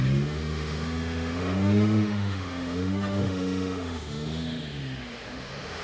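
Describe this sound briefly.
A pickup truck engine revving up and down again and again as the truck churns through deep mud with its wheels spinning.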